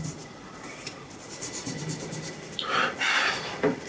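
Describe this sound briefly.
Fingers and hand rubbing dry pastel into thin drawing paper to blend it.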